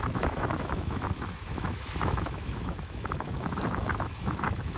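Boat's engine running under way with wind buffeting the microphone, over a string of short, irregular clicks.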